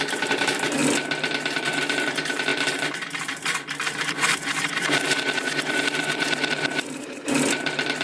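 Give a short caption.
Many glass marbles rolling and clattering down a wooden marble run, a dense rattle of clicks as they knock against each other and the wooden track.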